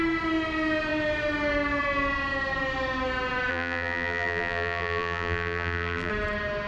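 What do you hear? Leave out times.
Air raid siren winding down, its pitch falling slowly and steadily through one long tone.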